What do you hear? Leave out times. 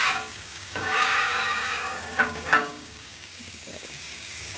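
Smash-burger patties sizzling steadily on a flat-top griddle.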